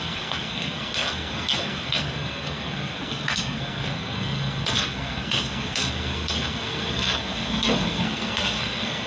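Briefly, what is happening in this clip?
Kitchen tongs stirring a pot of simmering mung bean soup, clicking irregularly against the pot's side, over a steady hiss.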